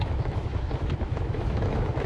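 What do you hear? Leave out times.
Motorcycle engine running steadily while riding, heard from a camera mounted on the bike, with wind and road noise.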